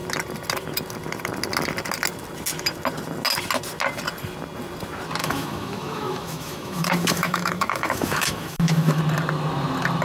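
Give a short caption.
A screwdriver and small screws clicking and clinking as a guitar pedal's enclosure is unscrewed and its circuit board handled: scattered sharp taps.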